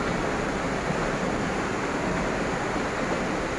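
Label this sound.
ambient noise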